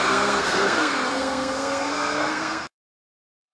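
Rally car engine revving hard on a tarmac stage, its pitch rising and falling through gear changes, with tyre and road noise. The sound cuts off suddenly about two and a half seconds in.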